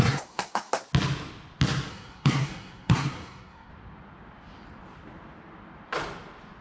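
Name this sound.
basketball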